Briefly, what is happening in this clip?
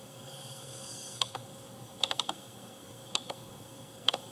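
Clicking at a computer: about a dozen short, sharp clicks, many in quick pairs or small clusters, over a faint steady hum.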